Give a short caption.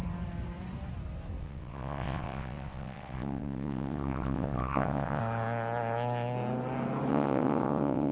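Group N Vauxhall Astra GSi rally car's four-cylinder engine at full throttle, its pitch climbing and dropping back again and again as it runs through the gears.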